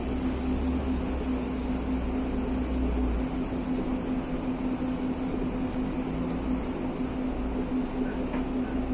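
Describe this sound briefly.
Inside a city bus moving slowly through traffic: a steady engine rumble and hum.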